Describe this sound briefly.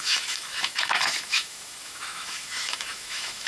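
Pages of a hardcover picture book being turned by hand: three bouts of faint paper rustling and brushing.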